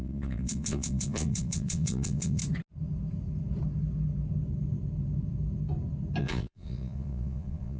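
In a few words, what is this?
gas stove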